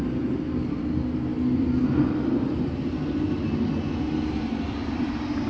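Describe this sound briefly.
A machine running with a steady low drone.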